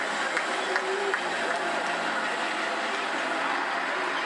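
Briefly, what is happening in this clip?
Heavy lorry engine running as a fairground transport lorry comes down the road and passes close by, under continuous crowd chatter.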